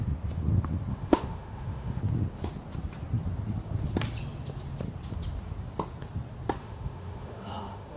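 Tennis ball struck by racket strings and bouncing on a hard court during a rally: a series of sharp pops a second or so apart, the loudest about a second in.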